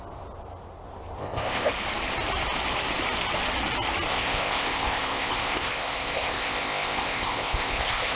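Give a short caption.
Steady rushing of flowing water, as from a stream.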